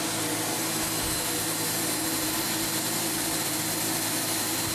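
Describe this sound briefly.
Apollo Precision 5 HVLP turbine running steadily at half speed, with the Apollo 7700 spray gun hissing as air and primer blow from its nozzle in long trigger pulls. The hiss breaks off briefly several times as the trigger is released, while the turbine hum carries on.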